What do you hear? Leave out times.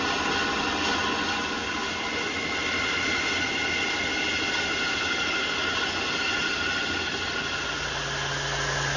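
Bandsaw running steadily as it cuts a block of wood.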